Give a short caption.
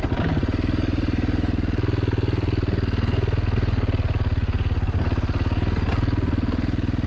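Off-road motorcycle engine running continuously while being ridden along a trail.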